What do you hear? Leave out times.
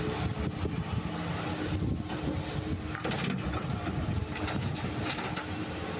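Diesel engine of a Hitachi hydraulic excavator running steadily under load, with idling dump-truck engines, while its bucket digs and dumps soil into a dump truck bed.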